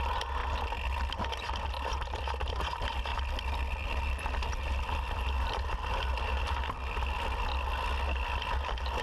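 Wind buffeting a mountain biker's action camera as the bike runs down rocky singletrack, with sharp clicks and rattles from the bike over the rocks and a steady whine throughout.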